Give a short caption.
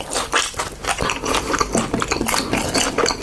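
Close-miked chewing of crispy honey-glazed fried chicken: a steady run of crunching and crackling from the coating, bite after bite.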